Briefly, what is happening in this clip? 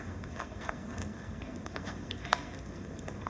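Scissors snipping at the hard shell of a cooked king crab leg: faint scattered clicks and crunches.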